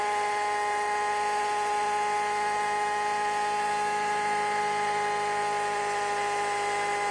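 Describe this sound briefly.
Small engine of a radio-controlled camera helicopter running at a steady high-pitched whine, its pitch holding constant throughout.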